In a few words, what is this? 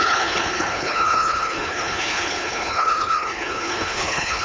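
RC car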